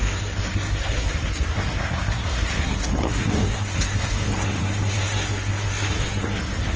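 Wind buffeting a phone's microphone on a ship's open deck, surging in gusts over a steady low drone.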